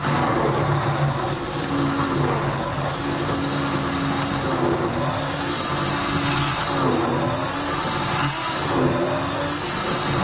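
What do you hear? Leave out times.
Electric blender puréeing a hot-pepper sauce.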